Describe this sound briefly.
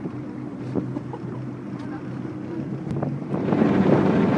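Chaparral motorboat's engine running with a steady low hum.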